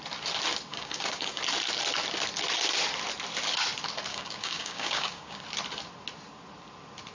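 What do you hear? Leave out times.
Plastic Oreo cookie package being handled.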